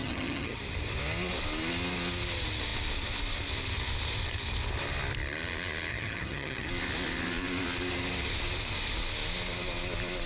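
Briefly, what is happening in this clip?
Motocross bike engine heard from on board, revving up and dropping back again and again through gear changes as it races over the dirt track.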